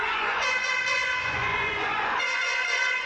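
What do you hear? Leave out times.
Horns blown in a wrestling-arena crowd in long held blasts, several pitches sounding at once.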